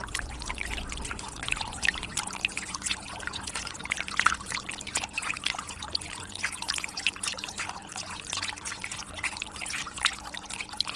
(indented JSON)
{
  "title": "Gyumri, Arménie - Armenia, country of free water",
  "date": "2018-09-09 14:00:00",
  "description": "They tell : Armenia is the country of free water. In fact, there's fountains absolutely everywhere, and everybody go there. They drink a few water and continue walking. It was important to record at less one of these fountains.",
  "latitude": "40.79",
  "longitude": "43.84",
  "altitude": "1533",
  "timezone": "GMT+1"
}